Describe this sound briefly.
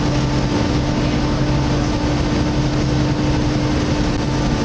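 Volvo B7TL double-decker bus's engine cooling fan whining loudly with a vacuum-cleaner-like 'hoover' sound, heard inside the bus over engine and road rumble. The whine holds a steady pitch for about half the time.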